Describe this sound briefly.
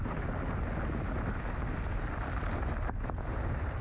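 Mountain bike descending a rocky trail at race speed: wind buffeting the camera's microphone in a heavy rumble, with the bike clattering over rocks in many quick knocks.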